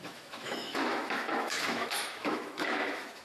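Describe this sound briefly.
A detection dog sniffing at a row of scent cans in clusters of quick noisy bursts, with scattered clicks and knocks between them.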